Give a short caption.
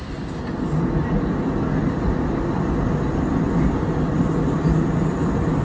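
Steady cabin noise of a jet airliner in flight, heard from a window seat.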